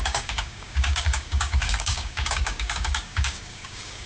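Typing on a computer keyboard: a quick, uneven run of keystrokes that lasts about three seconds and then stops.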